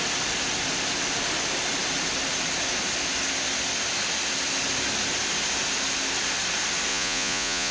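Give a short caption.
TERA THL300 high-frequency spindle running at speed while a small ball end mill cuts S45C steel under an air-mist coolant spray. The sound is a loud, steady hiss with a faint high tone running through it.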